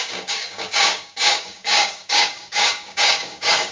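Hand tool scraping along the edge of a drywall panel, about ten quick even strokes a little over two a second, trimming down a piece that fits too tight.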